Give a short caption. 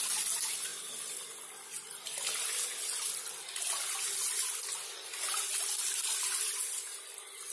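Homemade bell fountain nozzle throwing a sheet of water that splashes onto a pond surface, a steady spraying hiss that swells and dips as the nozzle is moved. Under it runs a faint steady hum from the pump's 775 DC motor.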